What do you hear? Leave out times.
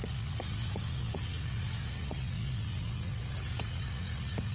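Short-handled hand hoe chopping into hard, dry soil: about ten sharp strikes at uneven intervals, some in quick succession. Under them runs a steady low engine-like drone.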